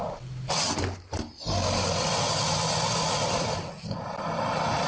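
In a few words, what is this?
crocodile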